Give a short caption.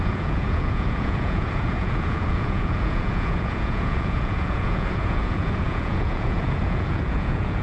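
Motorcycle riding at a steady cruising speed: wind rushing over the microphone, with the KTM 1090 Adventure's V-twin engine running evenly underneath and no revving or gear changes.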